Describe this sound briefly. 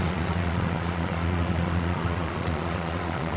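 Steady low rumble of an Airbus A320 flight simulator's cockpit background noise, with a few faint clicks of overhead-panel switches being turned off.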